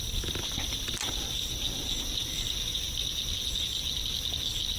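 Steady, high insect chorus chirring with a fine rapid pulse, with a single sharp click about a second in.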